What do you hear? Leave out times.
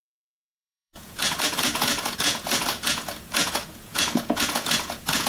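Manual typewriter typing.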